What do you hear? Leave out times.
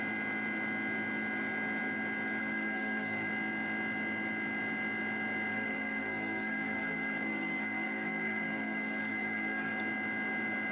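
Boeing 767-300ER's General Electric CF6-80C2 turbofan engines heard from inside the cabin while the airliner climbs: a steady drone with a high whine.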